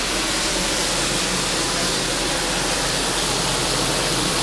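Steaks sizzling steadily in a hot cast-iron skillet as they finish searing.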